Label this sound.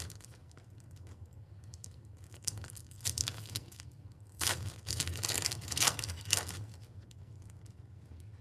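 card pack wrapper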